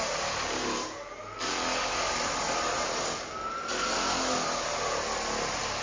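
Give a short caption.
Walk-behind drum floor sander running as it is pushed up and back over old timber floorboards.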